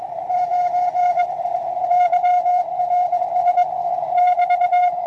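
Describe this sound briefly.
Morse code (CW) on the 20-metre band from a homebuilt SW20 QRP transceiver: a single steady-pitched tone keyed on and off in dits and dahs over a constant hiss of band noise.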